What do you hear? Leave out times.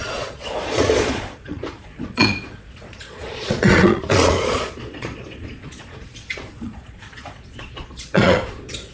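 Ramen noodles being slurped and chopsticks clicking on bowls, in scattered short bursts.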